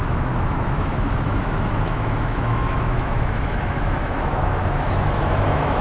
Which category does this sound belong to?
Soundscapes > Urban